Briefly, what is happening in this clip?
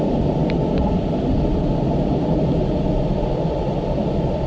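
Steady low rumbling noise with little above it and no clear voices or game sounds: a fault in the recorded audio.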